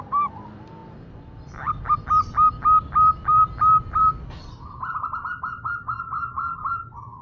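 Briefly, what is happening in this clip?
Zebra doves (perkutut) cooing: phrases of fast, rippling staccato notes, one after another with short gaps. The calls are given as a female calling to a male.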